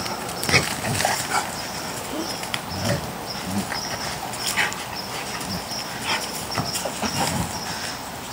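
Great Pyrenees dogs: one bark right at the start, then faint scattered soft thumps and scuffles of paws and bodies as the dogs move about.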